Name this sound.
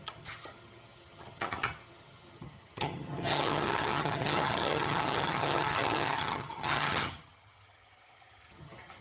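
cordless drill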